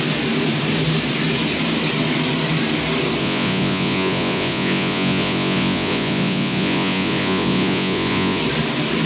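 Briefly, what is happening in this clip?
Shower running steadily: water spraying from a shower head in an even, unchanging hiss, with a faint steady low hum beneath.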